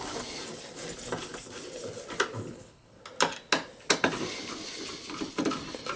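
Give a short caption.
Phillips screwdriver turning the CPU heatsink's retaining screws down into the motherboard: small metallic clicks, ticks and scrapes over rustling.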